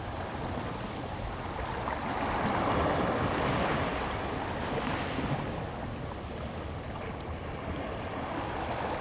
龍門港, Koto island - Small pier
Small pier, Sound of the waves
Zoom H2n MS +XY